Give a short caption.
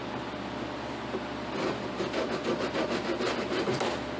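A hand file rasping along a chipped, sharp hard-plastic lip at the top of a car door, smoothing the edge off.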